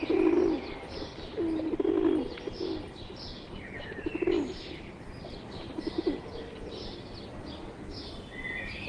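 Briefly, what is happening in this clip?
A flock of rock pigeons cooing, many low coos overlapping without a break.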